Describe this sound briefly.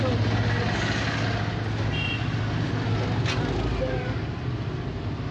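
A steady low hum under a dense background noise.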